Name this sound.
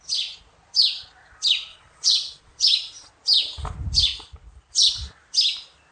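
bird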